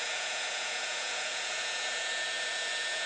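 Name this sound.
heat gun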